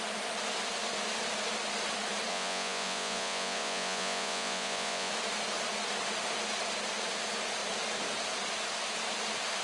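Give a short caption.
Steady mechanical whirring hum over a broad hiss, unchanging throughout, typical of small electric motors and spinning propellers.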